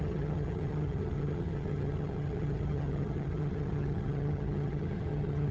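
Cabin noise of a Bombardier Q400 turboprop in flight, heard beside the window next to the propeller: the steady drone of its Pratt & Whitney PW150A engine and six-bladed propeller, with a constant low hum and no change in pitch.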